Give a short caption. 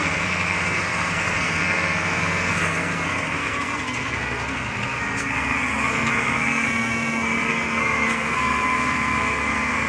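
Wheel loader's diesel engine heard from inside the cab, working under load.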